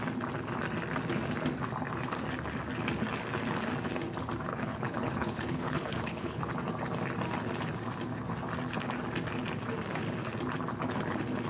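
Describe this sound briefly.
Pot of jackfruit cooking in coconut milk, bubbling steadily while it is stirred and turned with wooden spatulas. Fine crackling runs through the bubbling, over a faint steady low hum.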